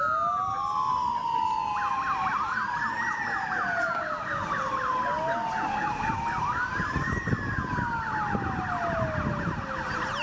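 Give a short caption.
Sirens of several convoy vehicles sounding together: slow rising-and-falling wails that overlap one another.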